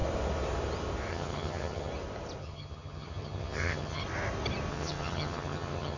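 Distant honking calls of large waterbirds: a short call about a second in and two more around three and a half seconds in, with faint high chirps of small birds between them.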